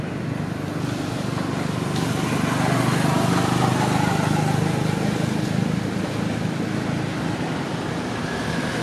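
A motor vehicle passing, its engine and road noise swelling to a peak about three and a half seconds in and then easing off.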